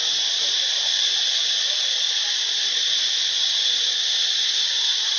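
Steady, shrill insect chorus droning without a break.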